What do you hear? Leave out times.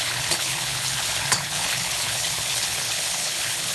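Raw chicken pieces frying in hot oil in a karahi.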